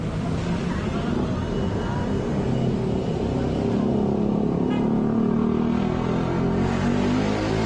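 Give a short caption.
City street traffic: vehicle engines running and passing.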